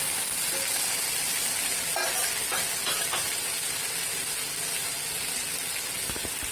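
Rice, fried pointed gourd and freshly added milk sizzling steadily in a hot pan while a wooden spatula stirs, with a few light clicks of the spatula between about one and a half and three seconds in. The sizzle cuts off suddenly near the end.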